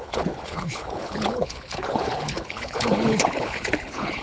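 A large hooked fish thrashing at the water's surface on a bamboo-pole set line, throwing up repeated, irregular splashes.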